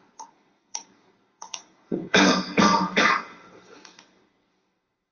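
A few soft computer clicks, then about two seconds in a person coughs and clears their throat in three harsh strokes over about a second.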